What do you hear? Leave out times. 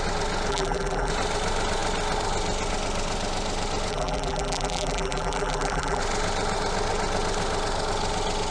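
Small three-cylinder petrol engine idling steadily with one cylinder's fuel injector unplugged, so that cylinder gets no fuel and does not fire.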